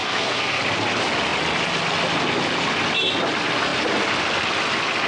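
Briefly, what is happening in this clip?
Hot oil sizzling and crackling steadily as whole marinated fish deep-fry in a wide, shallow iron pan.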